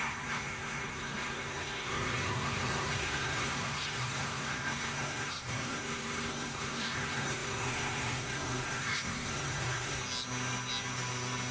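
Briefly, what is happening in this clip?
CNC router spindle running at high speed, its bit cutting a jali lattice into an MDF sheet: a steady high whine over a dense cutting noise.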